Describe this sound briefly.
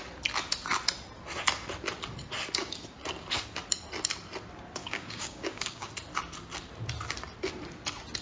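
Close-miked chewing and biting of braised pork trotter, heard as a constant run of short, irregular mouth clicks and smacks.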